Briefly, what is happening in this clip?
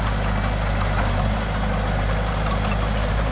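Diesel engines of a small crawler bulldozer and a tracked excavator running steadily while the dozer pushes dirt, with small shifts in the engine note.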